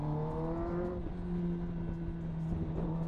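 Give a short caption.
Kawasaki ZX-10R's inline-four engine through an SC Project long-can exhaust, riding under way.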